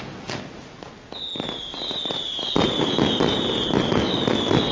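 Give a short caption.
Mascletà firecrackers going off in a dense, rapid barrage of bangs. The barrage builds up, with one big bang.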